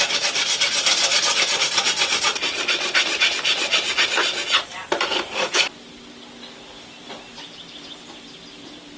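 Hand file rasping back and forth on the soft white-metal dropout slots of a Manitou suspension fork, widening them for an electric hub motor's axle. Quick, even strokes for about five seconds, a short pause, a few more strokes, then the filing stops a little past halfway through.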